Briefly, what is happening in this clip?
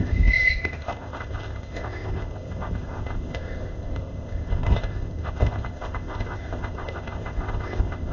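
Mountain bike rolling over a dirt trail: wind buffeting the camera's microphone, with frequent knocks and rattles from the bike over bumps.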